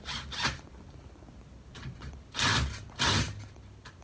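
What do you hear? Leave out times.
Cordless drill driving wood screws into a wooden sled runner to tighten down its plastic runner track.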